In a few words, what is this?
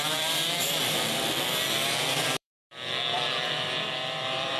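motorcycle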